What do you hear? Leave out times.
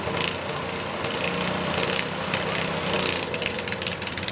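A garden tractor's small engine running hard under load as it drags a weight-transfer pulling sled, with a rapid, steady firing beat.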